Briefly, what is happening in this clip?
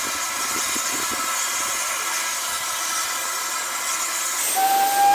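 Polish Railways TKp-class 0-8-0T steam tank engine hissing steadily as it stands in steam.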